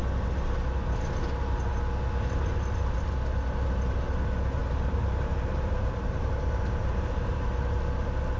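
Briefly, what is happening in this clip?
Volvo VNL 760 semi-truck cruising: a steady low engine drone with road and tyre noise, and a faint steady whine above it.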